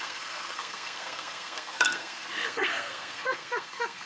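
Water rushing steadily through the gate into a drained dry dock as it starts to flood. About two seconds in there is a sharp click, then a few short calls falling in pitch, the last three in quick succession.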